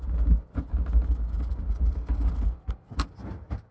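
Handling noise as a plastic parts box is reached for and opened: a low rumble with soft knocks, then two sharp clicks about three seconds in and a few lighter clicks.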